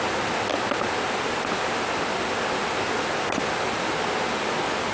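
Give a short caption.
Steady hiss with about seven sharp clicks at irregular spacing.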